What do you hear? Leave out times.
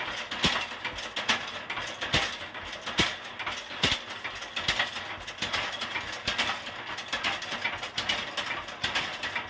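Belt-driven spice-pounding mill running, its iron pestle rods pounding dried red chillies in the mortar with a fast, continuous clatter of knocks.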